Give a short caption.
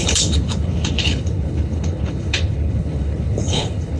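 Scattered small metallic clicks and knocks as a hand tool works the saddle clamp of a bicycle seat that will not come off.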